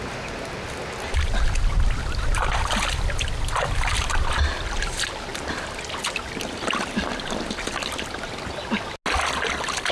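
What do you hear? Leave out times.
Water splashing in a shallow stream as hands wash something in it, repeatedly, over the steady trickle of the stream.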